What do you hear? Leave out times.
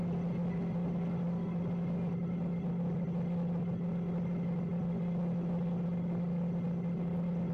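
Cabin noise inside a Boeing 737-800 descending toward landing: the steady drone of its CFM56 jet engines and the rushing airflow, loud and continuous.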